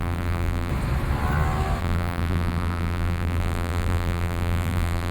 Linsen Rd., Taoyuan - in front of the underpass
in front of the underpass, Hours of traffic noise, Sony PCM D50 + Soundman OKM II